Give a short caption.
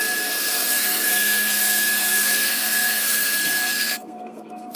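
Hedge trimmer cutting through an ivy-covered hedge, its motor running with a steady whine in spells that cut off and restart many times.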